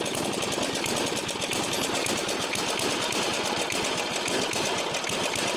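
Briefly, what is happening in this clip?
Old riding lawn mower's engine running under way, its exhaust a rapid, sharp, even beat.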